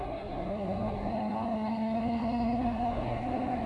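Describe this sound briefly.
BMW K1600 GT's inline-six engine heard from on the bike while riding at speed on a race track, over steady wind and road noise.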